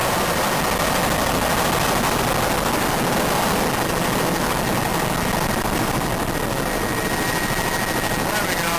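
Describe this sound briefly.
Helicopter rotor and turbine noise heard from inside the cabin while taking off and climbing away: loud and steady.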